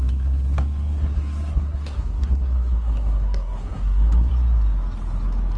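A car's engine and road noise heard from inside the cabin as it drives: a steady low rumble that eases briefly and then swells again about four seconds in, with a few light clicks.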